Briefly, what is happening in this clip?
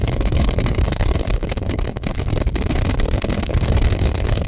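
Steady, loud wind buffeting the microphone of a camera on a mountain bike descending fast, mixed with the rumble and rattle of the bike over a gravel track.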